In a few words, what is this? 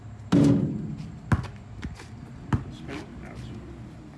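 basketball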